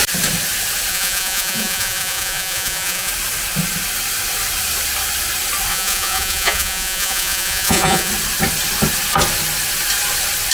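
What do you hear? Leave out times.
Food frying in hot oil with stirring.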